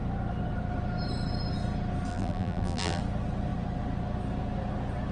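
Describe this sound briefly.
TTC T1 subway train drawing to a stop at a station platform, heard from the cab. A steady low hum runs under a faint steady whine from the train's equipment.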